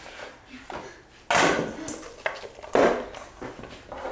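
A stainless steel mixing bowl knocked and set down on a wooden cutting board: two clanks about a second and a half apart, the second louder with a short ring, amid light handling of sliced onion.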